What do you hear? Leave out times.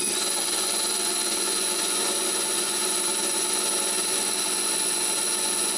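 Cordless drill drilling a screw hole into a car's metal battery safety terminal.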